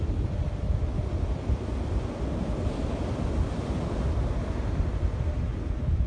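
Ocean surf breaking and washing up a sandy beach, a steady rushing wash, with wind buffeting the microphone as a low rumble underneath.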